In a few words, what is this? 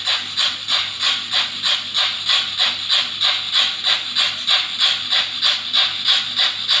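model train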